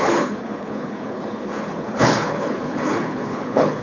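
Jewellery laser welding machine running with a steady mechanical hum during its charging self-check. Sharp knocks or clicks come about two seconds in and again near the end.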